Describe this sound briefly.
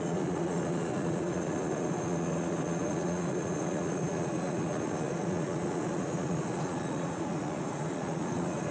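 Steady cockpit noise of a Cessna Citation Mustang on final approach: the rush of airflow and the hum of its twin Pratt & Whitney PW615F turbofans, with a faint high whine.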